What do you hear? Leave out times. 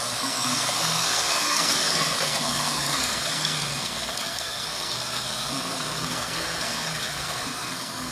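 Lionel 610 Erie switcher, a postwar O gauge model diesel, running on tubular track: its electric motor and gears whir and the wheels clatter along the rails.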